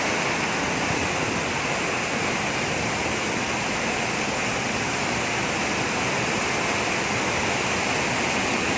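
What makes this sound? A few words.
floodwater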